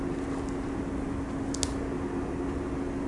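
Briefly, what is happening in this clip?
A steady low mechanical drone with a held tone, like a distant engine, runs throughout. Over it come a few footsteps and twig snaps on the forest floor.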